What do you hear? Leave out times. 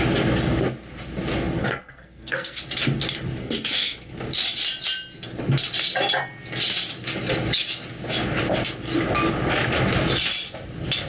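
Cutlery clinking and scraping against dishes in an irregular clatter of short knocks, as at a meal.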